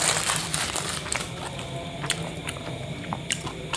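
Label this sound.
paper wrapper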